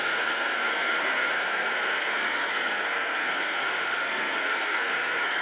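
A large congregation applauding, a dense, steady wash of clapping.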